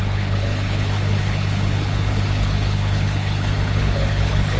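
Hot air rework station running: a steady rush of air over a strong low hum.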